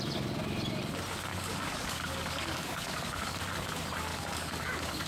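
Small motorbike engine running low for about the first second, then dropping away, leaving faint scattered clicks of water buffalo hooves on asphalt as a herd walks along the road.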